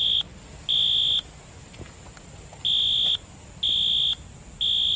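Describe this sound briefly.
Wheelock AS fire alarm horn/strobe sounding the temporal-3 evacuation pattern.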